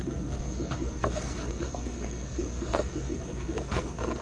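Water bubbling and gurgling in outdoor guppy tanks over a steady low hum, with scattered light clicks.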